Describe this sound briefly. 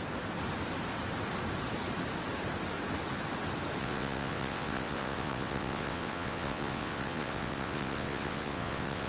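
Mountain stream flowing steadily: an unbroken, even wash of water sound.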